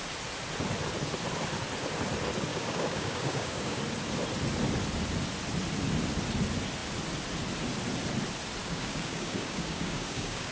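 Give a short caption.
Steady heavy rain hissing throughout.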